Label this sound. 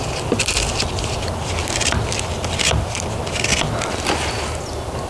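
knife on wood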